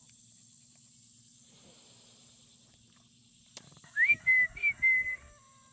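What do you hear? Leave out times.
Free-range chickens and turkeys calling now and then as they forage.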